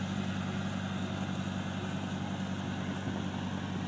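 Electric tracked wheelchair (Tank Chair) driving up a wooden ramp, its drive motors giving a steady hum.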